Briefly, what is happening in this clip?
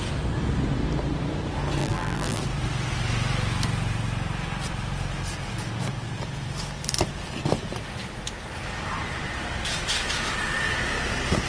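Road traffic rumbling steadily, swelling and fading as vehicles pass, with a few sharp knocks of a knife cutting into a durian's thick spiky husk.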